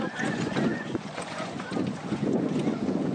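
Wind buffeting the microphone over lapping water, with faint, indistinct voices.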